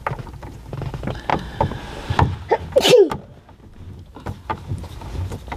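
Scattered light clicks and knocks from a screw being driven by hand into the mount of a flip-down roof monitor. About two and a half seconds in, a person sneezes, the loudest sound here.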